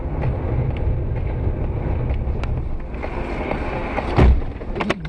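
Steady car road and engine noise heard inside a moving car, with a loud thump about four and a half seconds in, followed by a few sharp knocks near the end.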